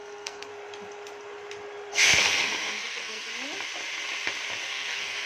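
Chopped vegetables, cauliflower stalks and leaves among them, tipped into hot mustard oil in a wok, bursting into a loud sizzle a little over one and a half seconds in that carries on steadily. Before that, garlic and whole spices frying quietly in the oil under a faint steady hum.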